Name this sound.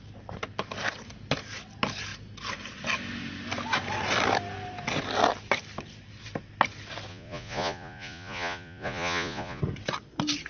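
hand work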